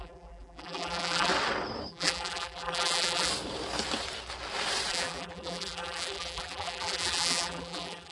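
A soaked sponge squeezed and wrung in a basin of dish-soap suds: wet squelching and crackling foam with water streaming back into the basin, swelling and easing in several waves. A sharp click about two seconds in and another near the end.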